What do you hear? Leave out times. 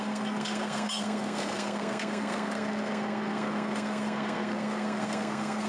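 Inside a moving Volvo B10BLE single-deck bus: engine and road noise under a steady hum from the engine's cooling fan, the vacuum-cleaner-like 'hoovering' sound.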